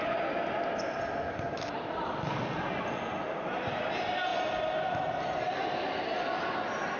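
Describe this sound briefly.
Futsal match sounds echoing in a sports hall.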